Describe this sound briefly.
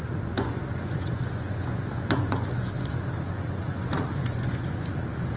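Hand squishing and mixing a thick gram-flour batter with sliced onions in a bowl: scattered wet squelches and small clicks. A steady low hum runs underneath.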